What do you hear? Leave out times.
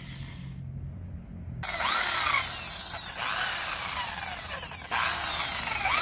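Corded electric drill spinning a steel wire cup brush against a Yamaha Sniper 135 cylinder head, scrubbing the metal clean with a loud, harsh scratching hiss. The drill stops briefly a few times and starts again.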